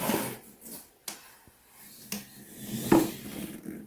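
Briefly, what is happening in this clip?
Cardboard shipping box being handled and turned over on a table: several bursts of cardboard rubbing and scraping.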